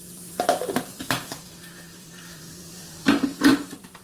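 Clunks and clicks of a stainless-steel mixer-grinder jar being set onto its plastic base and its plastic lid fitted on. There are a few sharp knocks about a second in and two more past the three-second mark. The grinder is not yet running.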